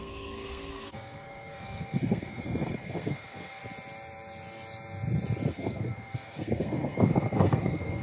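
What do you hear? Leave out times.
The motor of a spray pump buzzing steadily while water sprays as a fine mist from its wand onto seedling trays.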